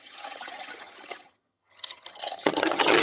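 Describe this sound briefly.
Rocks and grey grit slurry being poured out of a small 3-pound rock-tumbler barrel into a plastic colander: the rocks clatter and the slurry splashes as the barrel is emptied after a coarse-grit grinding run. The pouring comes in about six separate bursts with short silent gaps between them, and each burst cuts off suddenly.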